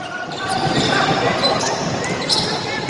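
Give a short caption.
Basketball being dribbled on a wooden gym floor during play, with voices in the background.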